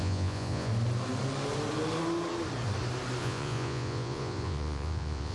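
A motor engine running, its pitch rising for a couple of seconds through the middle and then dropping back, over a steady hiss; the sound cuts off suddenly at the end.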